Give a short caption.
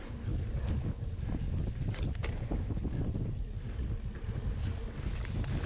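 Wind buffeting the microphone in a steady low rumble.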